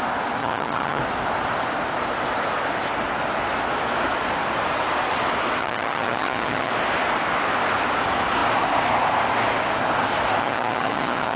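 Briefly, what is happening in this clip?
Steady, loud rushing roar of jet airliners and surrounding road traffic, with no distinct events.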